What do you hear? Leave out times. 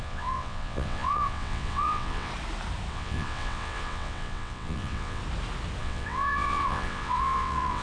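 Wind rumbling on the microphone over small waves washing against a stone seawall, with a few groups of short whistled notes coming and going.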